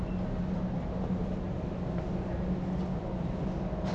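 Steady low mechanical hum over a rough rumble, the ambience of a warehouse store's aisles, with a short click about four seconds in.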